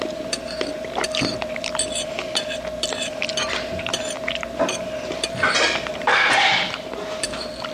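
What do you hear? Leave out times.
A person chewing food close to a clip-on microphone.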